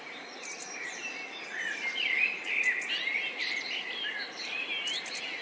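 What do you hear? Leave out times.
Several songbirds chirping and singing at once, many short rising and falling calls over a faint steady hiss.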